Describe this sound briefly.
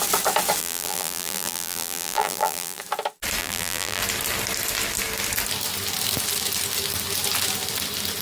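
Fried rice sizzling in a non-stick frying pan as it is stirred and turned with a wooden spatula.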